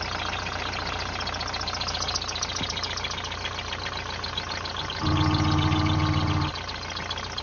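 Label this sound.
diesel engine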